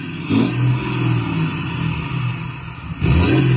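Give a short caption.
BMW M57 straight-six turbo-diesel in a 3 Series Touring, stationary and free-revved from idle.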